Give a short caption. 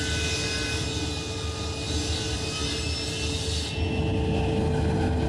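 SawStop table saw ripping a wooden board.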